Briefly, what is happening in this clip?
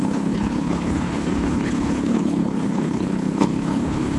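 Briggs & Stratton LO206 four-stroke single-cylinder kart engine at race pace, heard onboard.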